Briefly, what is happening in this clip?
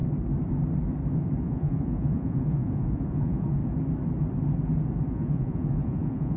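Steady, loud cabin drone of a Boeing 737-800 in flight: its CFM56 turbofan engines and the rush of air over the fuselage, heard from a passenger seat as a low, even roar without change.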